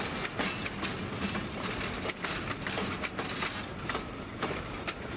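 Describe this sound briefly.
A train of empty three-foot narrow-gauge steel hopper cars rolling past, its wheels clicking and clanking over the rail joints in a steady run of knocks over a rumble.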